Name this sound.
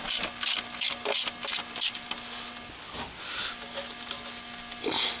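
ratchet wrench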